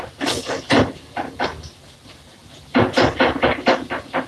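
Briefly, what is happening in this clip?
A cooking utensil scraping and tapping against a skillet in quick strokes as ground beef is stirred and broken up.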